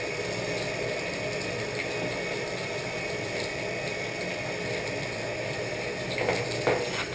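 Water running steadily from a bathtub spout into the tub, the shower valve set to full hot yet delivering only cold water, which points to a faulty valve cartridge. A few sharp metal clicks sound near the end.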